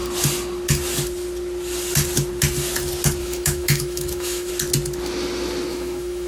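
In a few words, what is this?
computer keyboard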